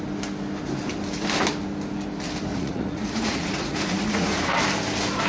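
Joie Pact compact stroller being folded by hand: soft rustling and handling of the frame and canopy, with two sharp clicks, one about one and a half seconds in and another about three seconds later.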